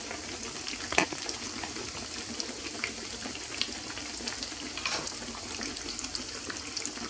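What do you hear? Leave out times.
Apple beignets (rolled yeast dough) frying in a shallow pan of hot oil over medium heat: a steady sizzle dotted with small crackles.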